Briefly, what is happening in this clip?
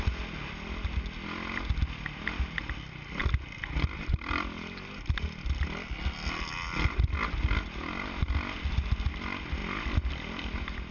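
Off-road motorcycle engine running hard at speed, its revs rising and falling, with wind buffeting the microphone and the bike rattling over rough dirt.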